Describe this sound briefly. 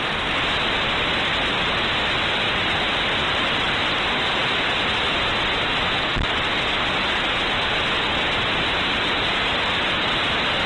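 Loud, steady hiss of static from a cheap dash camera's audio track.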